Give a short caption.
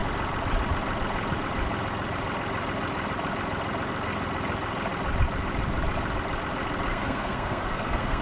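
Bukh Juno tractor's diesel engine idling steadily.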